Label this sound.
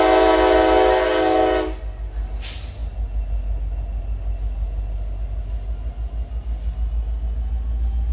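freight train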